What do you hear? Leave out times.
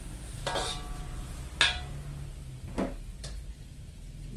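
A few metal clinks and knocks of a spatula and pots against a steel wok.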